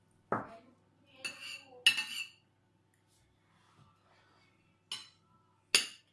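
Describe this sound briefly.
Metal cutlery clinking against ceramic bowls as pizza toppings are scooped out and spread. There are about seven sharp clinks, some with a short ring.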